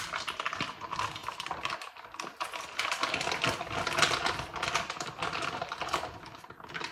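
Thin plastic food bag crinkling and rustling in the hands as food is squeezed out of it into a glass dish, in dense irregular crackles.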